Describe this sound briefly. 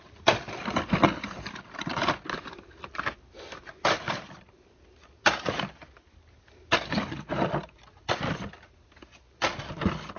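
Carded Hot Wheels cars being handled and pulled out of a cardboard shipping case: plastic blister packs and card backs rustling, scraping and knocking against the cardboard in irregular bursts with short pauses.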